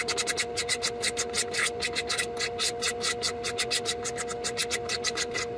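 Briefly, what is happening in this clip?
A pocket-knife blade, held sideways, scraped over and over along the hand-sawn edge of a polycarbonate tube to shave off the rough burr.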